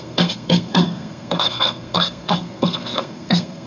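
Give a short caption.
Black marker pen writing on a surfboard: a string of short, faint scratching strokes as letters are drawn.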